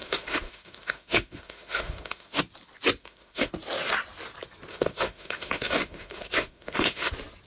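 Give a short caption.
Glossy slime being kneaded and stretched by hand: irregular sticky crackles, pops and squelches as it is pressed down and pulled apart.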